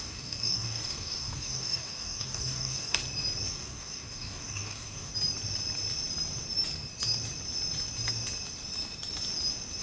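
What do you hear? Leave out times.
Nocturnal insect chorus: a steady high-pitched trilling with a fainter steady tone below it, and a few faint scattered ticks.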